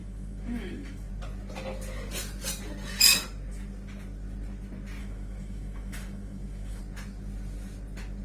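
A metal spoon knocking and scraping in a pan, with one sharp, ringing clang about two and a half seconds in. A steady low hum runs underneath.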